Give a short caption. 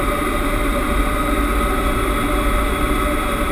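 Steady flight-deck noise of a Boeing 767 on final approach: rushing airflow over the cockpit with a low engine rumble underneath.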